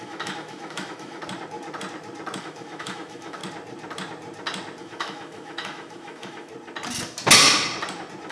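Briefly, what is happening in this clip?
Antique single-cylinder hit-and-miss engine running.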